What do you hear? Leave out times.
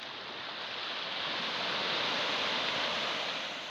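Small sea waves breaking on a sandy shore and washing up the beach, rising and falling in four slow surges.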